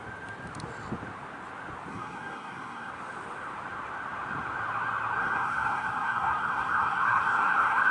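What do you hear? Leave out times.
Emergency-vehicle siren going by, growing louder.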